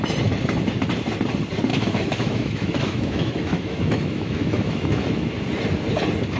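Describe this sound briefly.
Passenger train running at speed, heard from aboard the coach: a steady rumble and rush of wheels on rail with repeated clicks and rattles over rail joints.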